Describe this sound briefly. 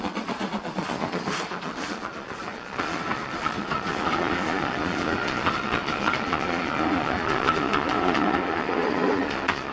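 BR Standard Class 4MT 2-6-0 steam locomotive working a train, its exhaust beating in a rapid, even rhythm as it approaches.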